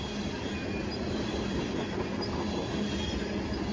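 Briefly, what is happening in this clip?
Tank cars of a freight train rolling past close by: a steady rumble of steel wheels on rail with a rhythmic clickety-clack over the rail joints and light wheel squeal at times.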